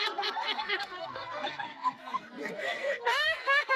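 A group of women laughing together, overlapping snickers and chuckles, with a higher-pitched burst of laughter about three seconds in.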